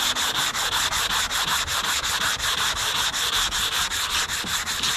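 180-grit sandpaper on a hand sanding block rubbing back and forth over a primed fiberglass spoiler in quick, even strokes, several a second. This is block sanding in an X pattern to cut back the guide coat and show up low spots.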